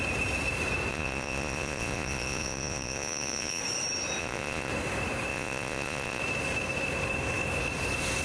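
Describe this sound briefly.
Slow-moving train of diesel locomotives hauling a steam locomotive, its wheels squealing in one steady high tone.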